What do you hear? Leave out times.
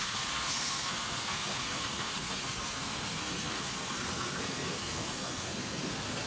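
Nickel Plate Road 765, a 2-8-4 Berkshire steam locomotive, sounding its chime steam whistle.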